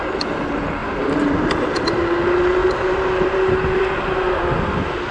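Zero 10x electric scooter at riding speed: a motor whine that rises a little in pitch as it speeds up, then eases, under steady wind rush on the microphone and tyre noise. A few faint light clicks.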